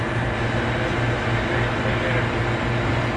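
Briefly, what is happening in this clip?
Steady commercial-kitchen machine noise.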